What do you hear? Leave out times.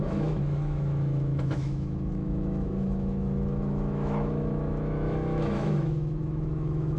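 Ford Mustang GT's Coyote 5.0 V8 on a burble tune, running through long-tube headers, an X-pipe and a muffler delete, heard from inside the cabin while driving.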